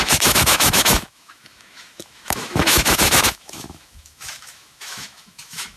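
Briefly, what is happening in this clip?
Handling noise from a phone camera being wiped clean.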